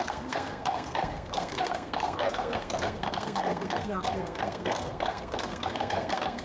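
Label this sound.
horse hooves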